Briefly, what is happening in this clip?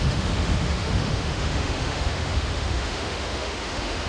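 Sea waves breaking and churning against a rocky shore.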